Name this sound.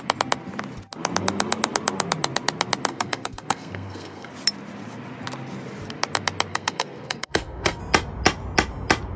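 hammer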